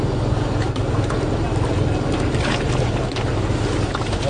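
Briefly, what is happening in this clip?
A motor-driven water pump runs with a steady low hum as it drains the puddle. Scattered snaps and rustles come from water hyacinth stems being pulled apart by hand.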